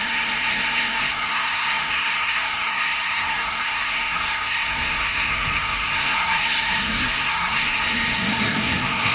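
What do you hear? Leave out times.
Harbor Freight handheld rotary tool running with a steady whine as its spinning polishing bit buffs scratches out of a gold grill.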